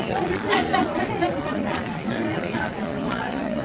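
Chatter of many overlapping voices: a roomful of adults talking in pairs at once.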